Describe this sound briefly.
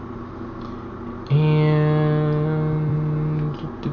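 A faint steady electrical hum underneath.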